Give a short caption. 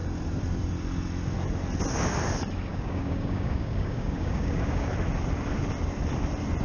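Keeway Superlight 125 motorcycle's small V-twin engine pulling hard.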